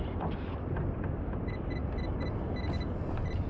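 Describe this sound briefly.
Sea and wind noise around a kayak, with scattered creaks and clicks from a spinning reel and rod worked under load against a hooked fish.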